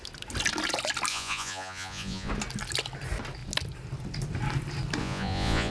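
Water sloshing and splashing in a metal pot as hands rub and squeeze pieces of raw meat, with irregular wet clicks and drips. A low steady hum sits under it during the second half.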